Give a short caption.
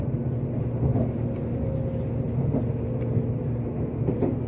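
Nankai limited express Kōya heard from inside the passenger cabin, running toward a station stop: a steady running hum with scattered sharp wheel clicks over the rails.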